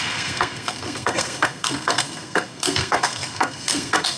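Celluloid-era plastic table tennis ball clicking in a rally, alternating sharp bounces on the table and hits off the rubber of the players' rackets, about three to four clicks a second.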